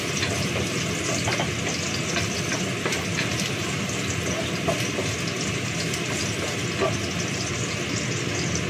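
Steady hiss of food cooking on the stove, with a few light clicks and clinks of kitchen utensils.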